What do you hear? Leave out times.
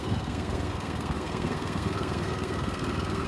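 Small engine of a trailer-mounted hydraulic fence post pounder running steadily.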